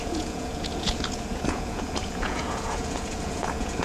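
A person biting and chewing a mouthful of smoked brisket: faint, scattered small wet clicks of chewing, over a faint steady hum.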